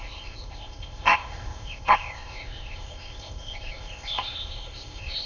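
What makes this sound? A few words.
waterfowl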